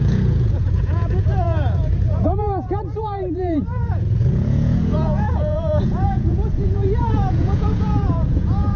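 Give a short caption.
ATV engines running at idle close by, with shouting voices over them for much of the time.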